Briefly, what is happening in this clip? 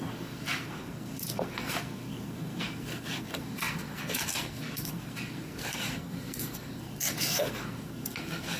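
Kitchen knife slicing cooked meat.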